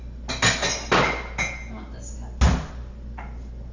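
Dishware clinking and knocking as it is taken out of a kitchen cabinet and set on the counter: a quick run of sharp clinks, then a heavier thump about two and a half seconds in as the cabinet door shuts.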